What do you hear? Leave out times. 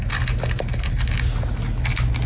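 A tabby cat crunching dry kibble from a bowl: sharp crunches and chewing in irregular clusters, over a low steady hum.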